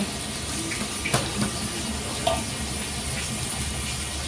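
Thick egg omelette frying in hot oil in a wok: a steady sizzle, with one sharp click about a second in.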